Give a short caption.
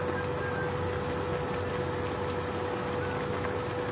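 Portable induction cooktop running under a pan, its cooling fan making a steady whirring hum with a constant tone.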